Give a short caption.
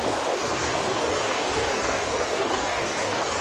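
Shallow rocky stream rushing over stones, a loud steady wash of water.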